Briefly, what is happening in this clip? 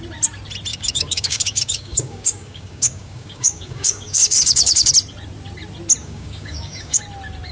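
Male olive-backed sunbird (sogon) calling.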